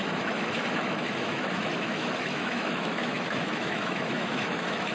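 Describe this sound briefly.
Nutrient solution poured through a funnel into a styrofoam hydroponic tub: a steady, unbroken rush of running water.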